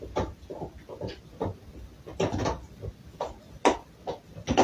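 Scissors snipping through blanket fabric: a run of short, irregular cuts and rustles, the two loudest near the end.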